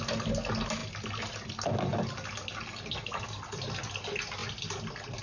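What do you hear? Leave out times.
Tap water running into a stainless-steel kitchen sink while plastic dishes and a plastic jug are rinsed, with small clinks throughout and a few louder knocks of dishes against the sink later on.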